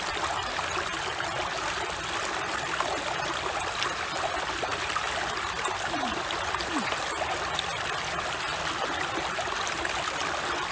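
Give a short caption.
Shallow stream of water spilling over a small drop, a steady flowing and trickling sound.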